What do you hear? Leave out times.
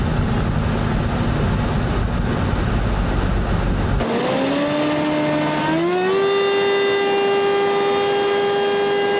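Cessna 172 cockpit noise.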